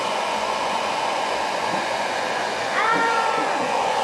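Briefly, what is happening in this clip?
Hair dryer blowing steadily on thermochromic slime, heating it so its colour fades to white.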